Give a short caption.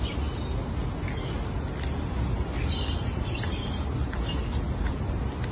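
A quokka chewing a red leaf, with a few short crisp crunches over a steady low rumble of wind on the microphone.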